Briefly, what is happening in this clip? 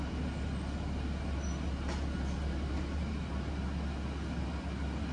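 Inside a city transit bus: a steady low engine drone as the bus slows and comes to a stop.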